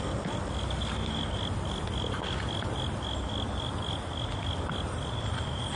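An insect chirping in a steady, rapid high-pitched pulse, about five pulses a second, stopping shortly before the end. A few scattered faint clicks sound over it.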